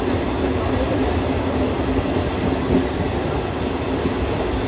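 Passenger train running along the line, heard from on board: a steady rumble of wheels on the rails.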